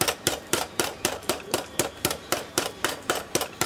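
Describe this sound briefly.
A flat-faced meat pounder beating cutlets under plastic film on a wooden cutting board, flattening them for schnitzel.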